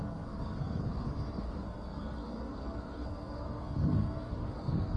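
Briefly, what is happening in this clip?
Field insects chirring steadily in a high, pulsing buzz over a distant, steady jet rumble from a Boeing 777F's GE90 engines at takeoff power, with a few short low thumps.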